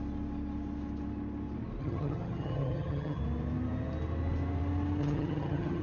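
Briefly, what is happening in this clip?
Cummins ISL 8.9 L turbocharged inline-six diesel in a 2005 New Flyer D40LF bus running steadily.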